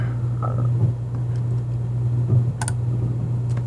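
A few faint clicks from a computer mouse, mostly in the second half, over a steady low hum.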